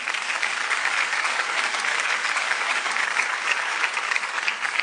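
Audience applauding, many hands clapping, starting suddenly at the end of a recited poem, holding steady and dying away near the end.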